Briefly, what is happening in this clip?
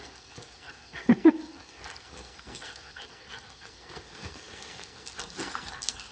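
Black poodle playing with a rope toy on a couch: soft rustling and shuffling throughout.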